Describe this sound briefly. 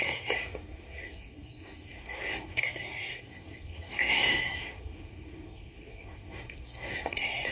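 Hard breathing from a set of kettlebell jerks, a string of forceful exhalations, with scuffs and footsteps crunching on gravel. A few dull thuds come as the heavy kettlebells are set down on the ground.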